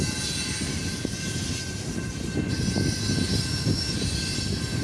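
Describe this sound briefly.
Double-stack intermodal freight cars rolling slowly past on steel wheels: a steady rumble with irregular knocks and clatter from the trucks, and a steady high tone running over it.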